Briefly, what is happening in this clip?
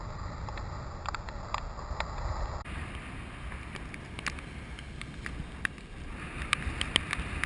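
Wind buffeting the microphone over surf washing against rocks, a steady rumbling hiss with many scattered sharp clicks and taps.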